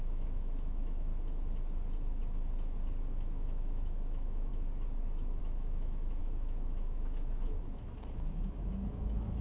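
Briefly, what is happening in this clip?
Bus cabin with the diesel engine idling at a stop and a regular ticking, typical of the turn-signal relay.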